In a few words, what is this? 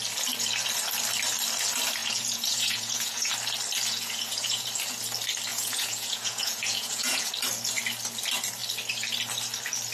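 frying food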